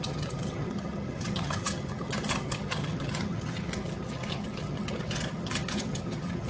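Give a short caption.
Clear plastic bag crinkling and crackling as it is handled and cut to size, in quick irregular runs of small crackles, over a steady low hum.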